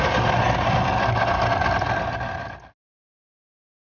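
Small aquarium filter running at a pond: a steady low hum with water noise. It fades out shortly before three seconds in, and then there is silence.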